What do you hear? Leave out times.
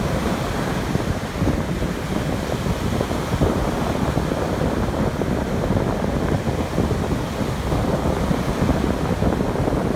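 Small Atlantic waves breaking and washing up a sandy shore, an even, continuous rush of surf, with wind buffeting the microphone as a low rumble underneath.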